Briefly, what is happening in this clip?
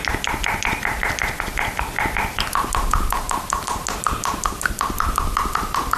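Fast wet mouth sounds close to the microphone.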